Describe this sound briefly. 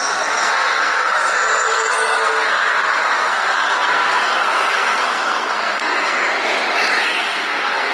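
City street traffic: a steady wash of passing vehicles.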